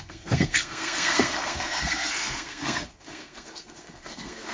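Cardboard box and foam packing peanuts rustling and scraping as a heavy rock tumbler is worked up out of the box, with a few clicks and one sharp knock about four and a half seconds in.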